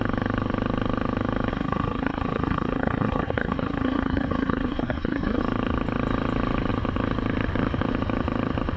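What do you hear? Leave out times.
Small ATV engine running steadily while under way on a dirt track.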